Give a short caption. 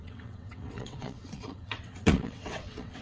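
Scattered small clicks and knocks of objects being handled.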